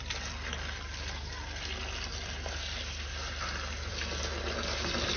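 A steady stream of water pouring into a stainless steel bowl of sliced eggplant and bitter melon, splashing over the vegetables as they are rinsed.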